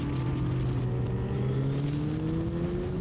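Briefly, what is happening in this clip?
Suzuki Hayabusa 1300's inline-four engine pulling through the gears on the road. The revs climb and drop back at each shift.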